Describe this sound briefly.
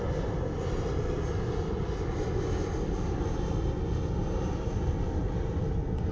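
Aircraft passing overhead.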